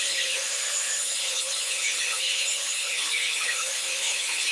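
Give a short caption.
Angle grinder cutting through steel: a steady high motor whine over a hissing grind, its pitch dipping several times as the disc is pressed into the cut.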